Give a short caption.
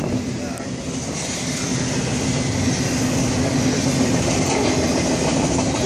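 Double-stack intermodal well cars of a freight train rolling steadily past, steel wheels running on the rails with a clickety-clack.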